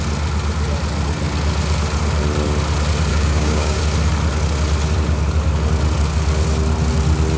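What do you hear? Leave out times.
Several North American SNJ/T-6 Texans' Pratt & Whitney R-1340 radial engines running on the airfield: a steady, loud propeller-engine drone.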